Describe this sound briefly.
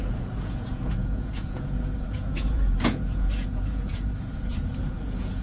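Citadis 302 tram standing with its doors open: a steady low hum in the cab with a few sharp clicks.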